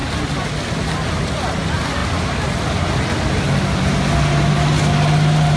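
Traffic noise: a steady low engine hum that grows louder over the last two seconds, with a faint higher tone alongside, over a general wash of outdoor noise.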